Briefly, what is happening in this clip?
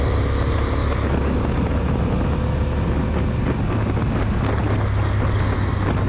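Yamaha Super Ténéré parallel-twin engine, fitted with a Mivv Speed Edge aftermarket exhaust, running steadily at motorway speed. Its low drone is mixed with heavy wind rushing over the microphone.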